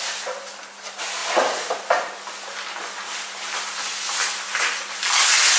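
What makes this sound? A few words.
handling noise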